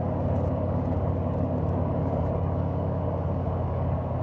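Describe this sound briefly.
Harley-Davidson Sport Glide's V-twin engine running steadily while riding, its exhaust note mixed with road and wind noise.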